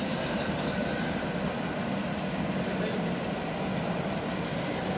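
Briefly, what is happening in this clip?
Right-angle milling head on a gantry-type turning and machining center, milling steadily: a continuous machine noise with a steady high-pitched whine.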